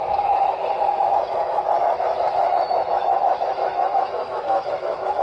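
HO-scale model passenger cars rolling past on the track, a steady whir of the wheels running on the rails.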